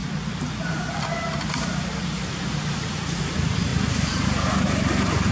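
Steady low outdoor rumble, growing a little louder toward the end, with one sharp click about one and a half seconds in.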